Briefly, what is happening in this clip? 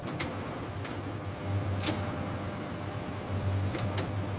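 Automated production-line machinery running: a steady low motor hum with irregular sharp mechanical clicks and clacks.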